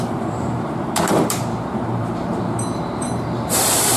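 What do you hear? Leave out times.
Keihan electric train standing at the platform.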